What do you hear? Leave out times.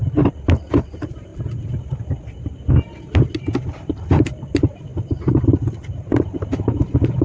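Sharp, irregular metal clicks and taps as the screws of a small power transformer's steel core frame are fitted and turned with a screwdriver.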